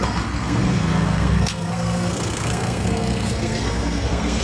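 A single sharp metallic click about two seconds in, as the Safari 150 air rifle is closed up after loading, over a steady low engine-like rumble.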